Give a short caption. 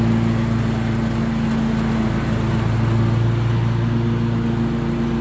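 Toro Z Master 2000 zero-turn mower's 24.5 hp 708cc engine running steadily while mowing grass, heard from the driver's seat.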